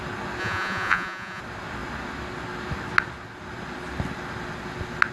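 Three short, sharp clicks, evenly spaced about two seconds apart, over faint room hiss.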